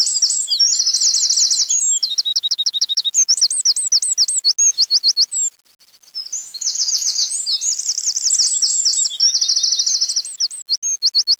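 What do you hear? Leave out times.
A songbird singing two long songs made of fast trills and quickly repeated high notes.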